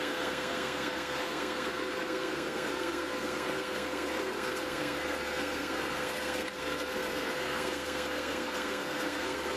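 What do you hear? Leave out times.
Cooling fans forcing air through a GS-35B triode's finned anode cooler, a steady whirring hiss with a constant whine. The fans are running at about 15.6 volts, above their 13.8-volt rating.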